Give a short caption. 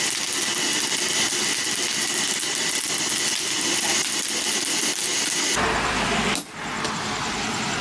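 Blacksmith's coal forge fire burning with a steady rush of air, the coals crackling and popping many times.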